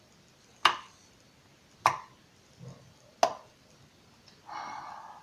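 Fluffy slime being poked and pressed by hand, giving sharp pops about a second apart as air pockets burst, then a softer, longer squish near the end.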